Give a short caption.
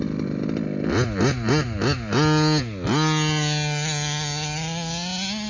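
Two-stroke gas engine of a Rovan Baja 5B RC buggy running steadily.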